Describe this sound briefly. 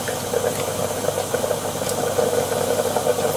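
Lidded pot of nameko mushroom soup simmering on the hob, bubbling steadily and growing louder, with a few faint ticks.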